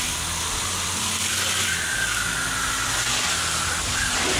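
Garden hose spray nozzle rinsing a boat hull: a steady hiss of water spraying against the hull and spattering onto the driveway.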